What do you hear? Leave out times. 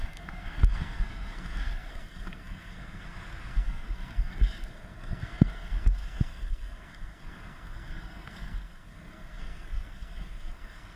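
Wind buffeting the camera's microphone in gusty low rumbles during a fast ski run, over a steady hiss of skis sliding on snow.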